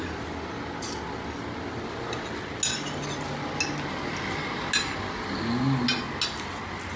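Forks clinking and scraping on ceramic plates as people eat, with about ten short, sharp clinks scattered through.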